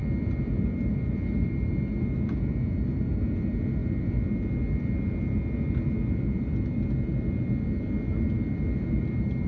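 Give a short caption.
Jet airliner engines at takeoff power heard from inside the cabin as the plane lifts off and climbs. The sound is a steady, even roar.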